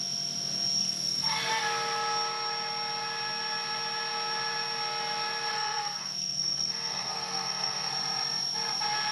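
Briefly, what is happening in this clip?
CNC milling machine spindle (Bridgeport Torq-Cut 22) running at high speed with a steady high-pitched whine.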